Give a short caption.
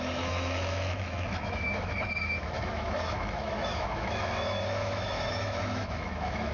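Race-tuned Austin Healey 3000 MkII's 3-litre straight-six, on triple Weber carburettors with a modified exhaust, running hard as the car is driven, heard from inside the cabin.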